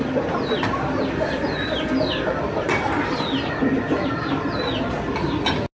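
Chickens clucking with birds chirping, short falling chirps repeating about two or three times a second, and a single sharp click about two and a half seconds in. The sound cuts off suddenly about five and a half seconds in.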